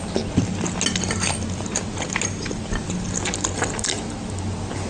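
Close-miked eating sounds of someone chewing plov (rice pilaf) taken off a fork: soft chewing and mouth clicks, with sharper clicks about a second in and again near four seconds.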